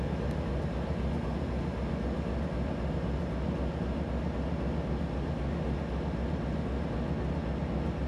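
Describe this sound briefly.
Amtrak GE Genesis P42DC diesel locomotive at close range, its 16-cylinder diesel engine running with a steady loud drone.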